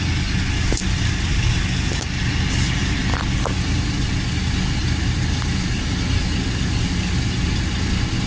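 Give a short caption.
A car idling, heard from inside the cabin as a steady low rumble.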